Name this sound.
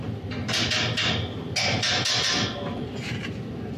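metalwork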